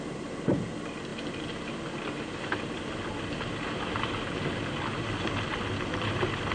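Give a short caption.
Vehicle engine idling steadily.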